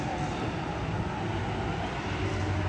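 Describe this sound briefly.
Steady rumble of vehicle engines and traffic running nearby.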